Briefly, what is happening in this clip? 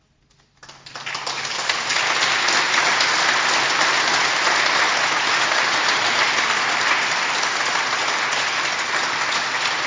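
A congregation applauding.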